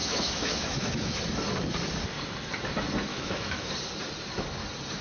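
Steam-hauled train of coaches pulling away behind BR Class 9F 2-10-0 locomotive 92203: a loud hiss of steam that drops away about one and a half seconds in, then a steady rumble with a few sharp wheel clicks on the track as the coaches roll past, slowly fading as the train draws off.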